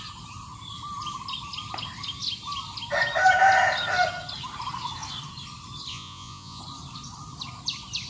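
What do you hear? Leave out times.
Birds chirping repeatedly throughout.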